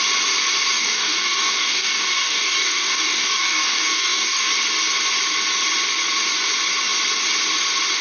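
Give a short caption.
Ideal Praktik 40 air plasma cutter cutting 5 mm mild steel: a steady hiss with a constant high whine.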